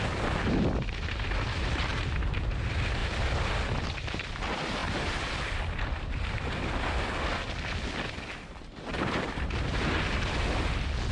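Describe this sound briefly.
Wind buffeting the microphone and skis scraping over packed snow on a fast downhill run: a loud, steady rush with a heavy rumble that dips briefly a few times.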